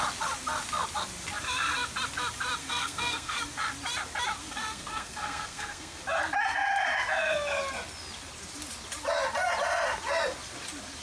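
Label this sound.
rooster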